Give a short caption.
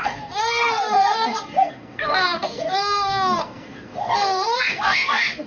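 Four-month-old baby laughing in several bursts, two of them long and high-pitched.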